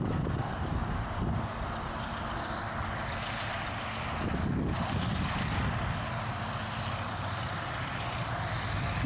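Stearman biplane's radial engine running at low taxi power, the propeller turning, with a steady hum and a few louder low surges.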